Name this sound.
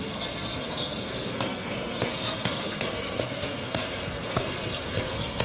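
footsteps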